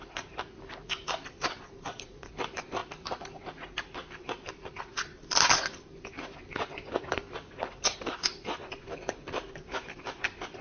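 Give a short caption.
Close-miked eating sounds of mutton curry with luchi: irregular wet chewing and smacking, with many small mouth clicks.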